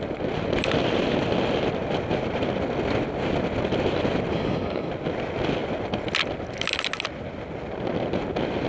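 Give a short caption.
Mountain bikes rolling on a dirt singletrack: a steady rushing of tyre and wind noise, broken by sharp rattling clicks over bumps.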